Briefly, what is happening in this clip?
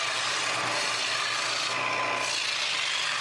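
Turning gouge cutting a spinning maple blank on a wood lathe, a steady rasping hiss of shavings being peeled off as the piece is turned down to about 2 inches, with the lathe's low hum underneath.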